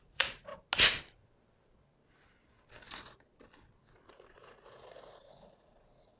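Plastic Coca-Cola Zero bottle cap being twisted open, the carbonation escaping in short sharp hisses, the loudest about half a second in and a weaker one about two and a half seconds in, followed by faint fizzing.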